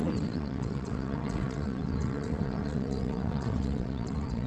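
Boeing 737-800's CFM56-7B jet engines giving a steady low rumble as the airliner climbs away after takeoff. Faint high chirps sound over it.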